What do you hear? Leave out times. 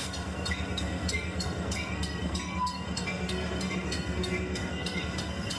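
Diesel freight locomotive horn sounding a chord as the locomotives pass.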